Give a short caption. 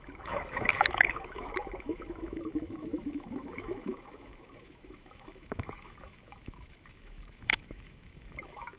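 Muffled underwater sound through a GoPro's waterproof housing during a freedive.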